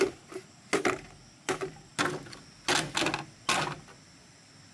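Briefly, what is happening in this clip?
Machete chopping and knocking green bamboo poles: a run of sharp, irregular wooden knocks in clusters, with a few short pauses between them.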